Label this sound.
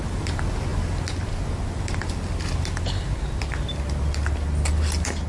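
footsteps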